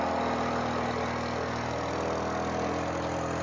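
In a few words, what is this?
car engine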